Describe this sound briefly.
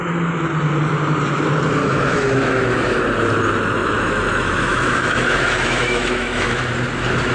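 Heavy diesel trucks passing on a highway.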